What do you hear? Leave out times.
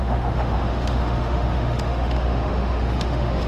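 City street traffic noise with a steady low rumble and a few faint clicks.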